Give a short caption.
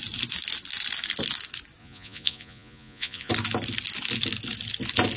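Close-up crinkling and clicking from a large statement necklace and the loose jewelry around it being handled and rummaged through.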